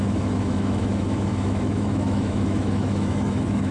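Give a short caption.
XCMG hydraulic excavator's diesel engine running steadily while the machine digs and swings crushed stone.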